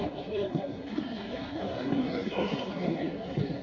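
Several overlapping voices calling and shouting across an open football pitch: players and spectators at a live match, no single voice clear.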